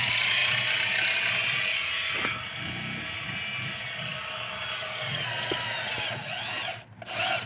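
A handheld power tool, drill-type, running steadily with a whirring sound. Near the end it stops and restarts twice in quick succession.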